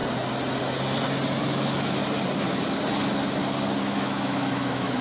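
Fire engine's diesel engine running with a steady low drone as the truck drives past, over street noise.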